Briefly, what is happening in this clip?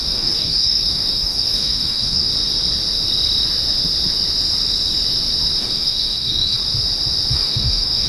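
Steady high-pitched chorus of insects.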